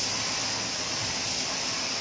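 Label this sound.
spray gun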